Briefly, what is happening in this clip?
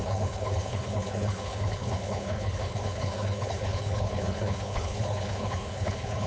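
KitchenAid stand mixer motor running steadily, its dough hook turning a wholemeal bread mix as water is added.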